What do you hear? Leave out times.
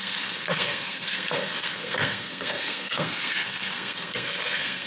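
Chicken breast, onion and soaked noodles stir-frying in sauce in a small pan, sizzling steadily while wooden chopsticks stir and tap against the pan.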